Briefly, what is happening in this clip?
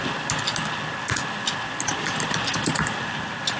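Typing on a computer keyboard: quick, irregular key clicks in short runs.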